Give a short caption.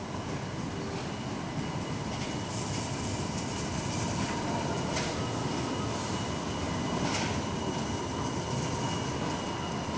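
Articulated tram passing close, its wheels clicking over rail joints with a faint steady whine.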